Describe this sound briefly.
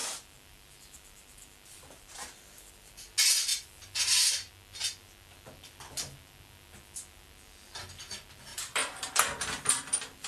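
Metal bar clamps and wooden frame strips being handled: scattered clatter, scraping and rattling as the clamps are set down, slid along their bars and tightened, with short runs of sharp knocks.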